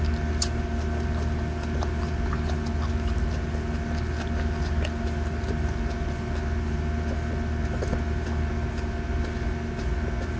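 Steady background hum holding several steady tones, with scattered faint clicks and one sharper click about half a second in.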